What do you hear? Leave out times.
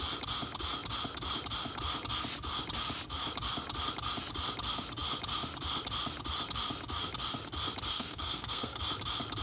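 Bolton No.7 model steam engine, a single double-acting cylinder driving a cast-iron flywheel, running on compressed air with a steady fast mechanical clatter.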